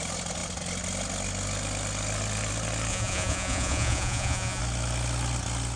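A Cessna 182's freshly rebuilt six-cylinder piston engine and propeller idling steadily moments after starting, heard from outside the airplane.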